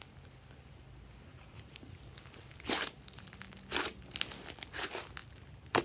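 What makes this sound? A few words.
slime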